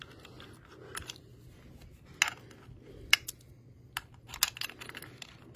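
Handling of a smart deadbolt's metal outside unit: scattered light clicks and taps as the cover over its key cylinder is worked open, with a few sharper clicks about two and a half and three and a half seconds in.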